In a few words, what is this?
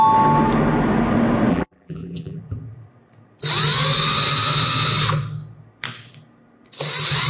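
power drill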